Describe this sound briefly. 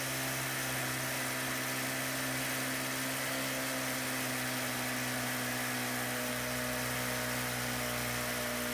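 Craftsman Speed Start 29cc four-stroke string trimmer engine running at a fast idle while its idle speed is turned down.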